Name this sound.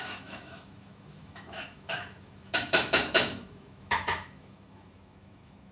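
cutlery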